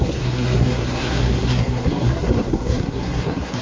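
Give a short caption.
Boat under way: steady low engine hum under the rushing and splashing of the bow wave, with wind buffeting the microphone.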